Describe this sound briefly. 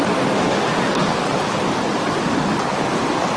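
Ocean surf breaking on a beach: a steady rush of waves that swells and eases slowly.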